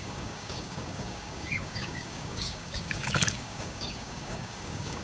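Small birds chirping in short, scattered calls over a steady outdoor hiss, with one brief louder burst of noise a little past the middle.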